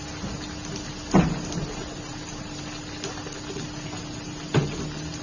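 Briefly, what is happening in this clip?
A few short plastic knocks and clunks from a blender jar and its lid being handled. Behind them runs a steady low hum with a faint hiss.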